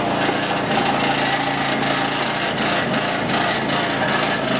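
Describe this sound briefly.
Gas engine of a 25-ton hydraulic log splitter running steadily while it splits black locust firewood, with a few sharp knocks over the engine noise.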